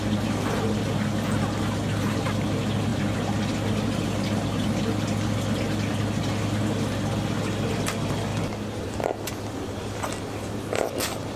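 Steady rush of running water with a low hum, which stops about eight seconds in. After it come a few short knocks and clicks.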